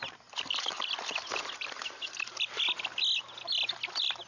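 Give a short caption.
One-week-old chicks peeping in flurries of many short, high, falling peeps.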